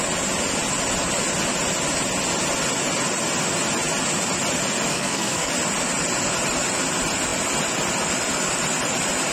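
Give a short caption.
Robowash 180 Eco Smart touchless car wash's drying blowers running: a steady, loud rush of air with a high hiss. This is the drying stage, the last stage of the wash, blowing water off the car.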